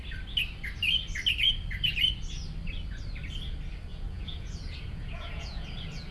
關渡防潮堤, Beitou District - birds
Taipei City, Beitou District, 關渡防潮堤, 8 November 2012, 06:31